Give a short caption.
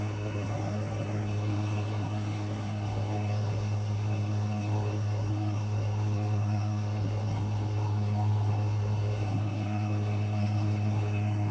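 Helicopter running steadily.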